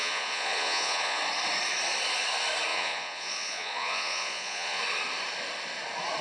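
Several electric 1:10 RC touring cars racing: high-pitched motor and drivetrain whine that rises and falls in pitch as the cars accelerate, brake and sweep past.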